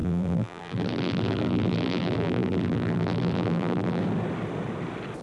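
A low jet drone that breaks off just under half a second in, then bombs exploding: several blasts in quick succession merging into one long rumble that eases off near the end.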